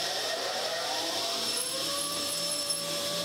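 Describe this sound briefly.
Sliding table saw starting up.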